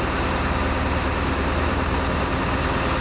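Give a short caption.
Diesel engine of a Cedarapids CR-461R Grayhound asphalt paver running steadily at idle.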